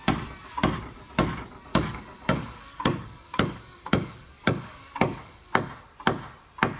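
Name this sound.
hammer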